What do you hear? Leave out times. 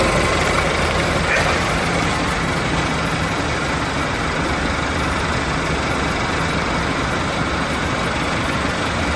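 Seat Leon FR's turbocharged 1.4 TSI four-cylinder engine idling steadily.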